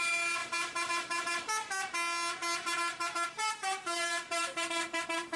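Tour bus's Basuri telolet horn playing a fast multi-note tune: short notes changing several times a second, with a few held a little longer.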